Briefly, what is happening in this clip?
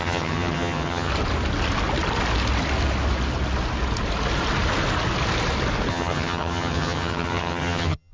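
Sea waves washing and splashing over the boulders of a rock jetty, a steady rush of surf with wind rumbling on the microphone.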